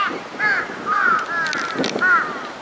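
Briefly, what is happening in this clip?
Birds calling at the water's edge.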